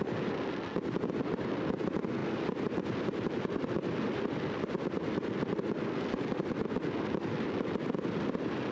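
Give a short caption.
A fireworks display firing a dense, continuous barrage of small bursts.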